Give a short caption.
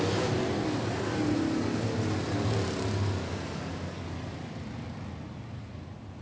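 Dirt super late model race cars' V8 engines running as the field backs off under a caution, the pitch dropping and the sound slowly fading away.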